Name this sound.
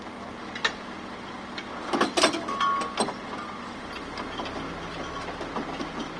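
lifting chain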